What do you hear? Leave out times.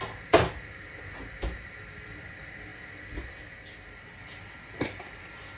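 Kitchen things being handled and put away: about half a dozen sharp knocks and clacks.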